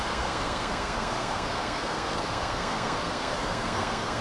St NE, Atlanta, GA, USA - Saturday afternoon in the city
The sound of Atlanta on a Saturday afternoon, as heard from a patio of a condo. The traffic wasn't particularly heavy, but cars are still heard prominently. At certain points, muffled sounds from the condo behind the recorder bleed into the microphones. It was gusty, so subtle wind sounds can also be heard. Minor processing was applied in post.
[Tascam DR-100mkiii, on-board uni mics & windmuff]